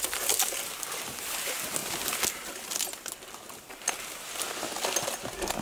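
Dry twigs and brush crackling and snapping against clothing and a backpack as someone pushes through dense forest undergrowth: a steady run of quick, irregular crackles and rustles.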